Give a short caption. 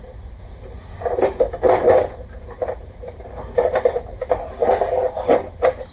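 Plastic parts of an old toy game being handled and taken apart: scattered short clicks and knocks, some in quick little clusters, with quiet gaps between.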